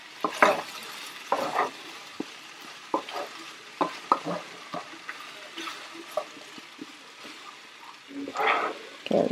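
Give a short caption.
Wooden spatula stirring diced potatoes and sliced sausage in a frying pan: a steady sizzle with irregular scrapes and soft knocks of the spatula against the pan.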